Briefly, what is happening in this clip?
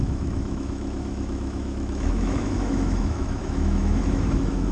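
Car engine running steadily at low revs.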